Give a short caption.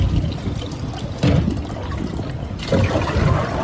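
Water trickling and splashing in a kitchen sink as washed water spinach drains in a plastic colander.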